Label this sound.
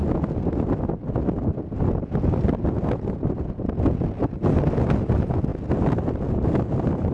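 wind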